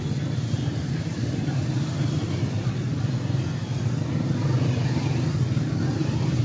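Motorcycle and car engines idling in jammed street traffic, a steady low rumble. A sudden high-pitched tone cuts in at the very end.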